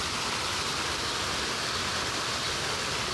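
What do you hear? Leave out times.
Steady rushing of a waterfall pouring into a pond.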